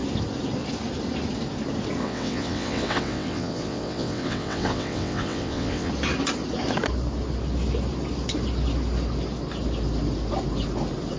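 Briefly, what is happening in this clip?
Water running steadily, with a few sharp clicks and knocks.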